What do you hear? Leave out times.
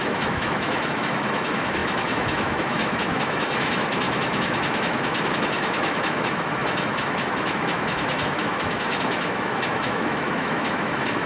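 A steady, rapid mechanical clicking or rattle from a small machine.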